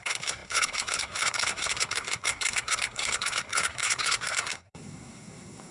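Typewriter keys clacking in a fast, uneven run, about six strikes a second, for about five seconds, then stopping abruptly and leaving only faint hiss.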